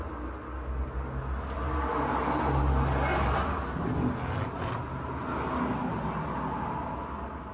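Low rumble of a passing road vehicle, swelling about two and a half seconds in and then slowly fading.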